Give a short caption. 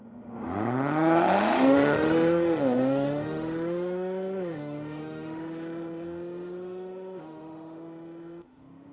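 Supercharged 6.2-litre V8 of a 2016 Cadillac CTS-V through a Borla S-Type cat-back exhaust. It idles.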